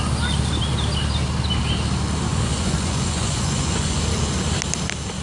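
Miniature steam locomotive hauling a passenger train slowly past: a steady low rumble of the train on the track, with three sharp clicks about four and a half seconds in.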